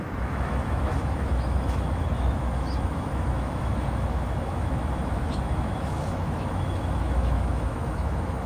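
Steady outdoor ambience dominated by a low rumble like distant traffic, with a thin high whine that comes in about half a second in and a few faint high chirps.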